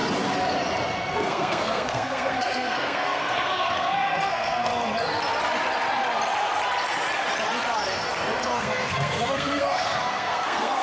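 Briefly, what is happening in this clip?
Live futsal match sound in a sports hall: the ball being kicked and bouncing on the floor in frequent short thuds, with players and spectators calling out throughout.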